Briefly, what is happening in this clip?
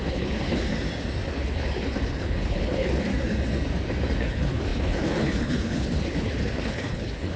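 CSX double-stack intermodal freight train rolling past close by: steady rolling noise of steel wheels on the rails as the container well cars pass.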